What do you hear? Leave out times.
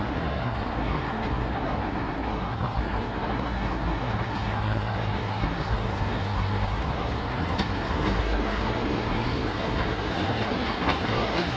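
Class 150 Sprinter diesel multiple unit approaching and running past along the platform.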